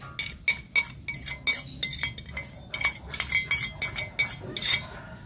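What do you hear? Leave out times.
Many quick, irregular clinks and knocks of a plate and kitchen utensil against a glass mixing bowl as mashed banana is scraped into cake batter, some with a short ring.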